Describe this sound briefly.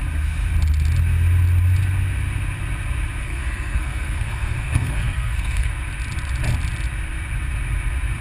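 Vehicle engine and tyre noise heard from inside the cab while driving on a dirt road: a low engine drone that swells and eases several times as the throttle changes.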